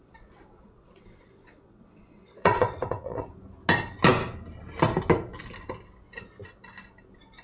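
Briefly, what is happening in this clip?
Baking pans and plates clattering and clinking as they are handled and set down on a counter.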